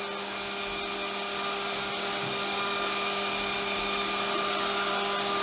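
CNC vertical mill cutting aluminum under flood coolant. The spindle comes up to speed at the start, then gives a steady hum with a higher overtone over the hiss of coolant spraying inside the enclosure. It is re-running the finishing contour after a one-thou tool wear offset update.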